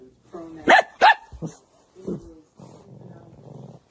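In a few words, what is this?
water tap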